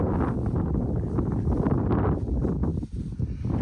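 Wind buffeting the microphone outdoors, a low uneven rush that rises and falls.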